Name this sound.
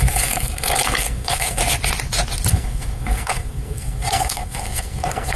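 paper shreds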